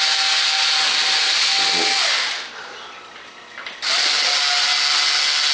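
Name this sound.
cordless drill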